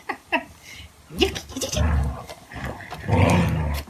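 Dogs play-growling as they tussle over a toy, in low growls, the longest and loudest near the end, with a few short sharp sounds right at the start.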